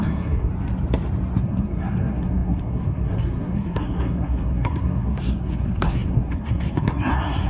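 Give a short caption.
Tennis ball struck by rackets and bouncing on a hard court in a rally: sharp pops at irregular intervals.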